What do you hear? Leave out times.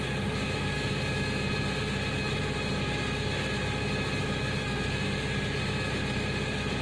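Farm tractor engine running steadily under load while towing and powering a round baler through its PTO shaft, baling hay. A constant drone with several steady higher whines over it, unchanging throughout.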